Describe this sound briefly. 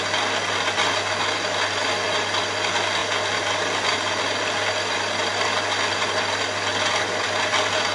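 Milling machine spindle running steadily with a constant hum.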